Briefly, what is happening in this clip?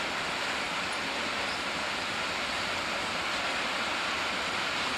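Freight train of DB Schenker hopper wagons rolling past: a steady rolling noise with a faint high tone running through it and no separate wheel clacks.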